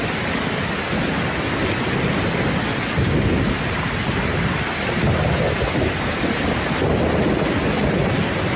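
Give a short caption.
Rainstorm.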